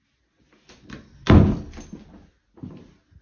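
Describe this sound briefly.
Footsteps on a laminate floor.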